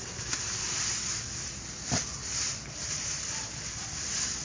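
Thin plastic produce bags crinkling and rustling as they are handled and opened, in uneven swells, with one sharp tap about two seconds in.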